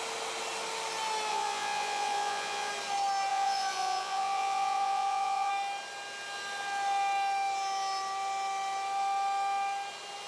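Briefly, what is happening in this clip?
Electric router in a benchtop router table running with a steady high whine.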